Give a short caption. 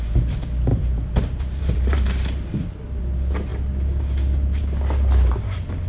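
Cardboard boxes and packaged parts being handled: scattered knocks, clicks and rustles.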